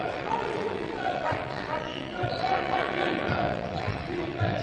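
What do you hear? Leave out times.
A basketball dribbled on a hardwood court, giving repeated low thumps that echo around a near-empty gym, with scattered voices calling out over it.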